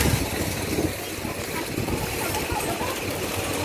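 Busy street ambience: a steady low rumble, with scattered voices of passers-by in the background.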